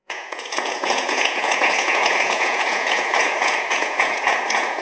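Applause: many hands clapping in a dense, even patter, starting just after the beginning and dying away at the end.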